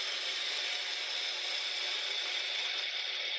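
Small personal blender running steadily at speed, grinding rice with a little warm butterfly pea tea; it switches on abruptly.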